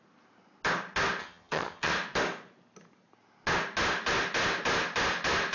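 Ball-peen hammer striking a steel pin used as a punch to drive a flared pin out of an AR-15's A2 front sight base: five sharp metallic blows, a pause of about a second, then a quicker run of about nine blows, each one ringing.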